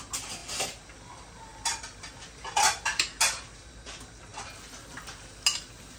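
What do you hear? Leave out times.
A metal spoon clinking and knocking against a metal bowl, a scattered run of sharp clinks, as onion paste is scooped out.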